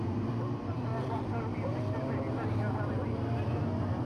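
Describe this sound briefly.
Several stock car engines running and revving together on the track, many pitches rising and falling over one another over a steady low drone.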